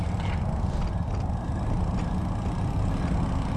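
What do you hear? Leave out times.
Steady low rumble of wind buffeting the microphone while riding a bicycle.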